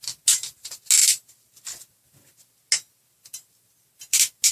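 Hand crimping tool clicking and snapping as crimp terminals are pressed onto wire ends: a handful of sharp, irregular clicks, with a close pair near the end.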